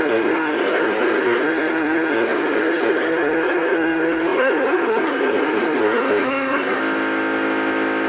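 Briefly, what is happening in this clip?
Yong Heng-type portable high-pressure air compressor running steadily and really loud, a constant mechanical hum of many tones, as it fills a PCP air rifle's air reservoir.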